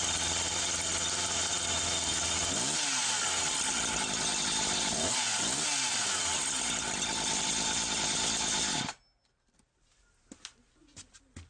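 Husqvarna two-stroke chainsaw running at high revs straight after starting, the start that the uploader says is normal for some saws. The pitch shifts briefly twice, and the engine cuts off suddenly about eight and a half seconds in, followed by a few light clicks and knocks.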